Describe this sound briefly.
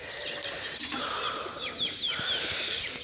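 Birds chirping and calling: many short, high chirps and trills.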